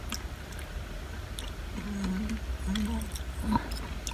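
Mouth sounds of someone eating noodles: chewing and slurping with small wet clicks. Two short hummed "mm" sounds come about two and three seconds in.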